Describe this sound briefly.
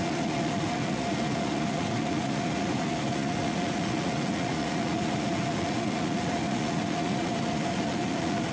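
Steady cabin noise of a Boeing 777-300ER airliner in flight: an even roar of engines and rushing air with a constant hum running through it.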